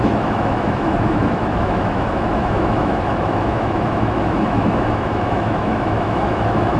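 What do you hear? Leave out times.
Braunschweig EGT6 tram running on its track, heard from the driver's cab as a steady rolling and motor noise.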